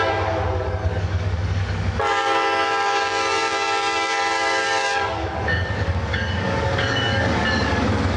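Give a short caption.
Air horn of an EMD F9A diesel locomotive sounding the grade-crossing signal, long, long, short, long, as the train approaches the crossing. Underneath.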